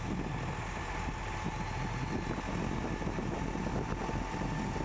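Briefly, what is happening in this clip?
A crane's diesel engine runs steadily under load with a faint steady whine.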